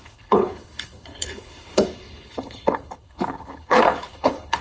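A series of short, sharp metal clicks and knocks, about seven of them, the loudest about four seconds in. They come from cylinder-head bolts being unscrewed by hand and handled on the engine's head as it is taken apart.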